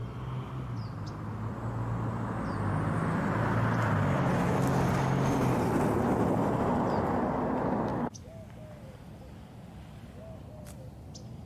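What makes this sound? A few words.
vehicle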